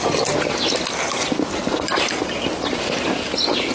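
Close-miked chewing and mouth sounds as a man eats braised crispy pork and rice, with a run of short, irregular clicks and taps of chopsticks against a ceramic rice bowl.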